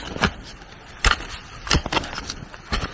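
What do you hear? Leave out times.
Wood being chopped.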